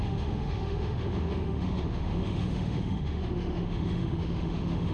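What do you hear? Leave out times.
Coleman CT200U-EX mini bike's 196cc single-cylinder four-stroke engine running steadily while the bike rides along.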